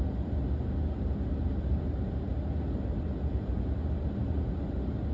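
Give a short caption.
Steady low hum and hiss of background noise on a parked Boeing 747-8F flight deck, unchanging in level and pitch.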